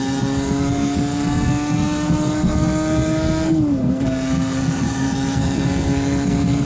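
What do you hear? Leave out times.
1984 Yamaha RD500's liquid-cooled 499 cc two-stroke V4 running at speed, heard onboard with wind rush.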